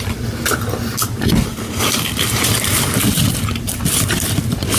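Biting into and chewing a double bacon cheeseburger close to the microphone: many small wet clicks and crackles of chewing, with one low thump about one and a half seconds in.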